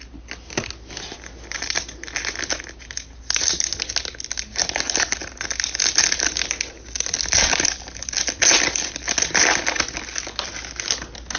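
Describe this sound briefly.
A few soft clicks of trading cards being handled.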